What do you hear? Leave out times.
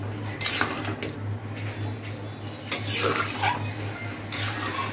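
Metal spatula stirring rice in water in a metal wok, scraping and clinking against the pan in short, irregular bouts.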